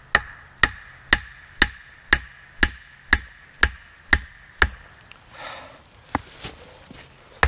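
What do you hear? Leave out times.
Penobscot Bay kindling axe striking a wooden backrest post.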